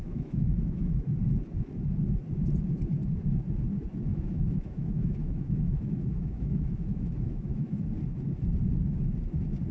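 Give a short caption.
Steady low rumble of a jet airliner's engines and airflow heard inside the passenger cabin in flight.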